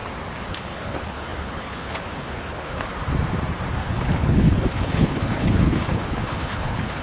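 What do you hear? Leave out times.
Car doors of a 2012 Ford Escape being opened and shut while the camera is handled.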